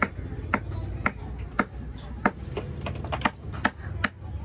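A long, heavy cleaver-like knife chopping through fish flesh into a wooden log block: about a dozen sharp chops, roughly two a second, coming a little faster near the end.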